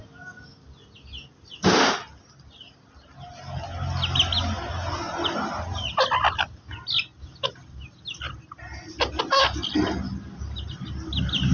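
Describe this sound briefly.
Chickens clucking, with wings flapping now and then and many scattered short clicks.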